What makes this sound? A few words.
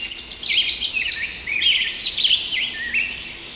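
birds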